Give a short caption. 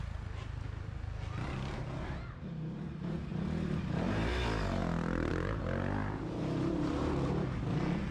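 Dirt bike engines revving up and down as riders ride through, the engine pitch rising and falling over and over, inside a metal-sided barn.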